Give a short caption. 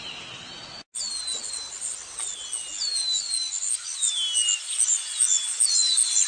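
Nature ambience in three sections that change abruptly.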